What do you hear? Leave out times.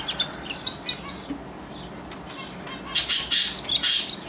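Domestic canary singing: quick high chirps and whistled trills.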